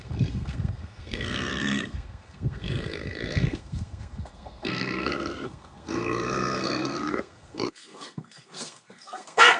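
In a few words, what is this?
pig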